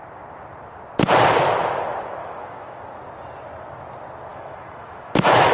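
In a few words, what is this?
air rifle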